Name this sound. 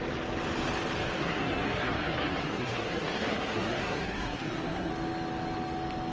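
boat engine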